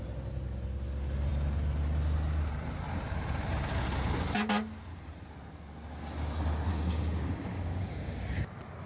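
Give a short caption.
Traffic passing close through a roundabout: a car.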